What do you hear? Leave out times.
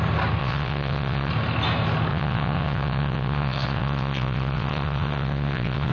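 A steady low rumble of an engine running.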